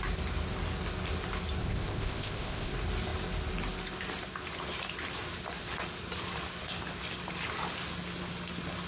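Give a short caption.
Battered sweet potato slices deep-frying in a wok of hot oil, the oil sizzling and crackling steadily.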